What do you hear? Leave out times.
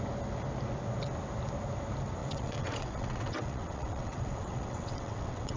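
Steady low hum of a distant motor, with a few sharp clicks.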